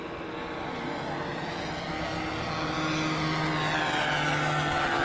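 Twin-engine radio-controlled model seaplane flying past, a steady propeller drone that grows louder as it comes closer and is loudest near the end.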